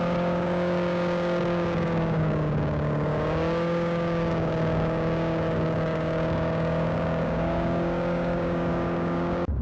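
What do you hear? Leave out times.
Honda CB650 inline-four engine revved and held at high rpm through its exhaust.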